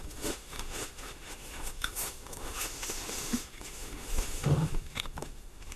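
A person chewing and biting a mouthful of noodle salad, with many small irregular mouth clicks and crunches.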